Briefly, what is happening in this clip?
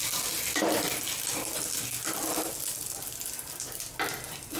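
Butter sizzling in a nonstick frying pan as a sandwich fries, with the knock and scrape of a wooden spatula pushing the bread around the pan several times.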